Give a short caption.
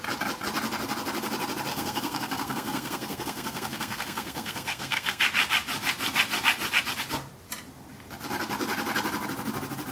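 Brown watercolour pencil scratching across textured watercolour paper in rapid back-and-forth hatching strokes.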